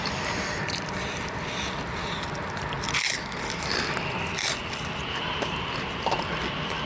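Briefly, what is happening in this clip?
Close eating sounds of hand-eaten ayam geprek (smashed fried chicken) with rice: chewing and biting, with a few sharp clicks and crunches.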